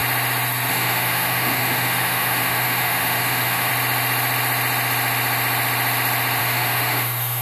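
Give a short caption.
Electric hydraulic pump of a 1/14 scale RC hydraulic excavator running with a steady whine while the boom, stick and bucket cylinders move.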